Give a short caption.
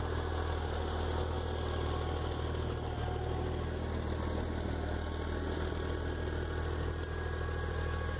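Farm tractor's diesel engine running steadily, a deep, even hum.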